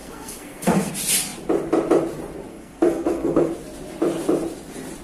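Marker writing on a whiteboard: a series of short strokes in quick succession, with pauses between words.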